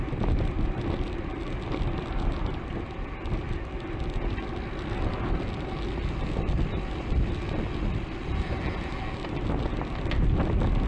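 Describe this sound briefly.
Wind rumbling on a bicycle-mounted camera's microphone at riding speed, mixed with steady tyre and road noise, with a few small knocks from road bumps.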